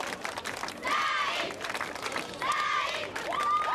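Crowd of children cheering and shouting together in high-pitched bursts, about one every second and a half, with the last shout rising in pitch near the end.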